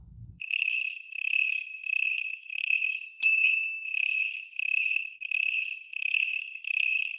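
Insect chirping: a high, pure-toned chirp repeated evenly about twice a second, with one sharp click about three seconds in. A duck's quack cuts in at the very end.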